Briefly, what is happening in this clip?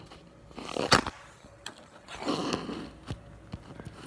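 Close handling noise.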